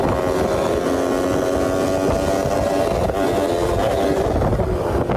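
Motorcycle engine running steadily, with wind noise on the microphone.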